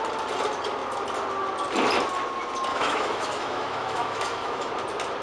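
Volvo Plaxton President double-decker bus running along a street, heard from inside: steady running noise with a drivetrain whine that slides slowly down in pitch. There is a short, noisy burst about two seconds in.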